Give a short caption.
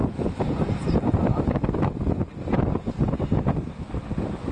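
Wind buffeting the microphone in gusts on an open boat, over the wash of choppy sea and waves.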